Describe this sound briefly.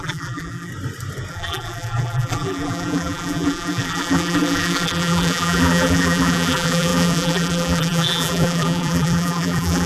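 A wood fire burning under a pot, with a few sharp crackles.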